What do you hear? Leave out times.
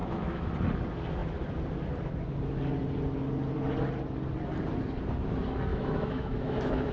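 Wind rumbling on the microphone.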